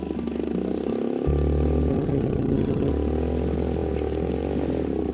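Engine of a large-scale radio-controlled P-47 Thunderbolt model running at low throttle as it taxis, its pitch drifting slightly up and down.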